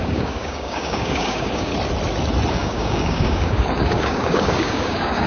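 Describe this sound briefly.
Wind on the microphone over the sea washing against the rocks: a steady rushing noise with no distinct events.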